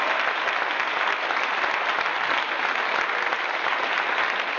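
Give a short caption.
Large audience applauding, starting abruptly and continuing steadily.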